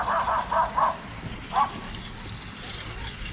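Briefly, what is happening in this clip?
A dog barking.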